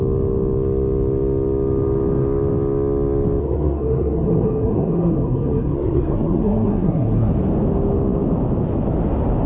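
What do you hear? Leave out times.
Yamaha Mio Soulty scooter's single-cylinder four-stroke engine running at a steady cruise, with heavy wind rumble on the microphone.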